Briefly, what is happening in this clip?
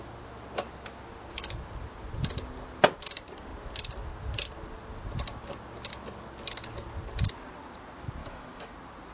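Ratchet spanner driving a screw through a steel angle bracket into wood.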